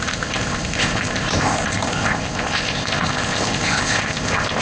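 Pot of thick egusi soup made with ground pumpkin seeds simmering, bubbling softly with scattered small pops and a couple of sharper ones.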